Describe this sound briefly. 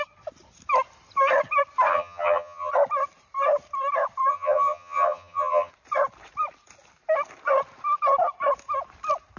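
Rabbit-hunting beagles giving tongue on a rabbit track.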